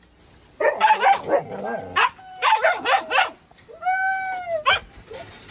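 Siberian huskies vocalising at each other through a wire crate: quick bursts of short yips and barks, then one drawn-out whine that rises and falls about three and a half seconds in, followed by a few light clicks.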